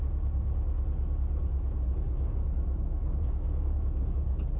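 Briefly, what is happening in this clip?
Front-loader garbage truck's diesel engine running steadily, heard from inside the cab.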